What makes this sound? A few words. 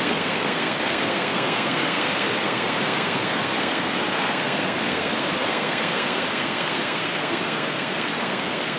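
wind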